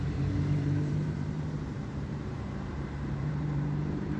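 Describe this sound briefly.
Street traffic: a motor vehicle engine running close by.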